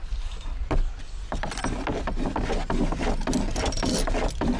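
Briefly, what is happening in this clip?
Fluted pastry wheel rolling through thin dough on a wooden cutting board, making a fast ratchet-like clicking and scraping.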